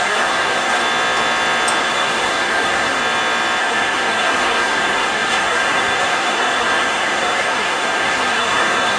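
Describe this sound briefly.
An electric motor running steadily with a constant whine, with a few sharp clicks now and then.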